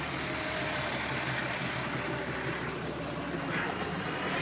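Farm tractor engine with a cut-down exhaust running steadily under load while pulling a plough, heard from the driver's seat; it gets a little louder near the end.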